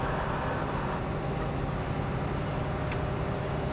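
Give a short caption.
Steady engine drone and road noise inside a truck cab while driving on a snowy highway.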